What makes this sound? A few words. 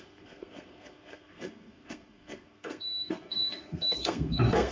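steam press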